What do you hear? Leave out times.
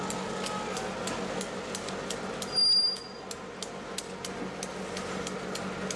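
EMD GP9 diesel locomotive running steadily as it hauls passenger cars away, with a rapid, regular clicking of the cars' wheels over the rail joints.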